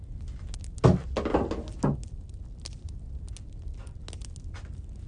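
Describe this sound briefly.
Handling sounds: a few sharp knocks and clinks.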